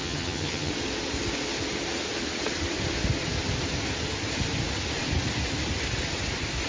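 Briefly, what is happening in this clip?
Steady outdoor background noise, with a faint wavering hum and low rumbles of wind on the microphone now and then.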